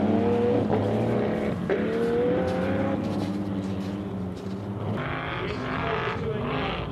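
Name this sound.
race car engine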